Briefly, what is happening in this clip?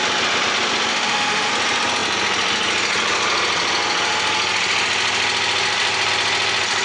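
Single-cylinder 8 HP snowblower engine on a homemade motorised bike running steadily through a car muffler.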